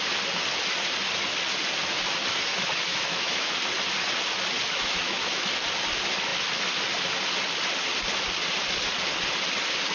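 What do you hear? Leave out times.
Upper cascade of a waterfall pouring steadily: an even, unbroken rushing hiss of falling water.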